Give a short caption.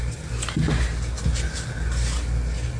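Paper and craft tools being handled on a work table.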